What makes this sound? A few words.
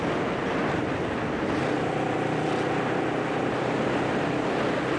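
motorcycle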